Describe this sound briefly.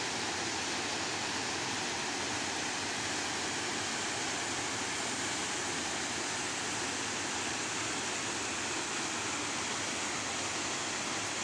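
Water pouring over a low dam's spillway and churning white below it: a loud, steady rushing.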